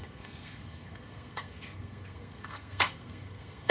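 Scissors snipping through the plastic strap that holds a diecast model car to its display base: a few sharp clicks a second or more apart, with a louder knock near the end.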